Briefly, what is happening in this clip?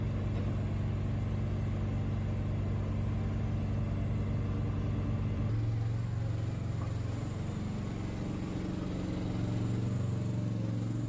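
Kubota 008-3 mini excavator's small diesel engine running steadily while it digs and loads.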